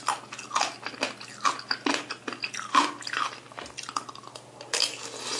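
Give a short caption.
Close-up biting and chewing of whole peeled mandarin oranges: a steady run of irregular small clicks and smacks from the mouth.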